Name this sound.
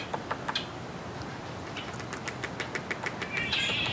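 woodpecker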